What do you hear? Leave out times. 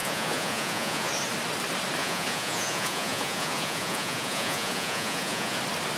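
Steady rain falling, an even hiss of drops that holds at the same level throughout.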